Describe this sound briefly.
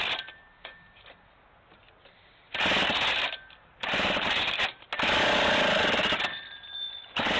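Vintage Mono model 93 two-stroke chainsaw, with no chain fitted, being pull-started. Several short, loud bursts on the first pulls.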